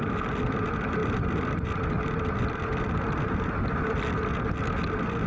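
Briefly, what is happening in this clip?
A motor vehicle's engine running steadily with a constant drone, under heavy wind rumble on the microphone.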